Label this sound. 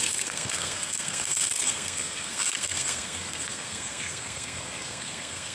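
rustling leaves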